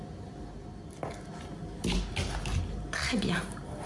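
Hands flexing and rubbing a soft silicone cake mould while pushing a small cheesecake out of its cavity: a single click about a second in, then a cluster of short rubbing and scraping handling noises in the second half.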